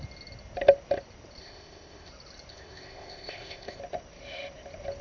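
Crickets chirping steadily in the dark, with two short, sharp, loud sounds close together about a second in.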